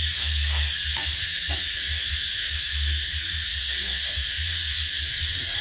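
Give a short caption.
Steady high-pitched drone of insects, under an uneven low rumble and scattered light clicks and knocks.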